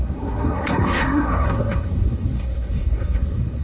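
A cow gives one faint, drawn-out moo about a second in. A few faint clicks come from a utility-knife blade splitting a small bougainvillea scion down the middle.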